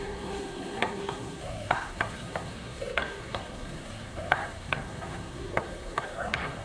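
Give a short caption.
Sliced shallots and garlic frying in sweet soy sauce in a nonstick frying pan, with a soft sizzle as they are stirred.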